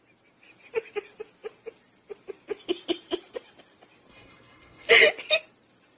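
A person laughing off-camera in quick short bursts, about four a second, breaking into two louder outbursts in the second half.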